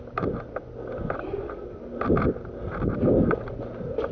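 Footsteps and the clicks and rattle of carried gear of a person moving on foot, with a few low thuds of wind or handling on a body-worn camera's microphone.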